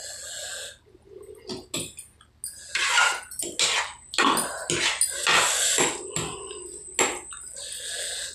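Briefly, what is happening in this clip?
Wet squishing and clicking of spicy Maggi instant noodles being mixed and picked up by hand and with a fork on a plate, along with chewing and lip-smacking mouth sounds.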